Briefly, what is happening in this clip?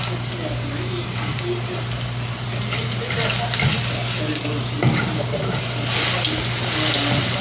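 Food sizzling in a nonstick frying pan over a gas burner, with a fork scraping and tapping the pan now and then.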